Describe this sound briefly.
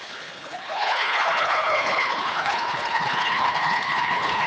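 Ice hockey game in an arena: puck and stick knocks over the murmur of spectators.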